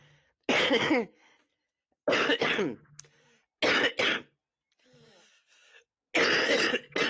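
A woman coughing hard in four bouts about a second and a half apart, after a short laugh.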